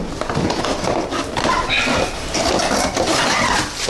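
Cardboard packaging rustling and scraping, with a string of light knocks and taps, as the inner box and car are lifted out of a cardboard shipping box.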